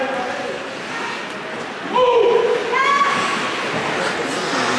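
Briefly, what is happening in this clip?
Unintelligible shouts and calls from spectators and players in an indoor ice hockey rink, scattered through the whole stretch, with occasional thuds from play on the ice.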